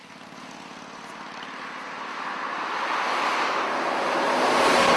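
Truck on a highway approaching, its engine and tyre noise growing steadily louder until it passes close near the end.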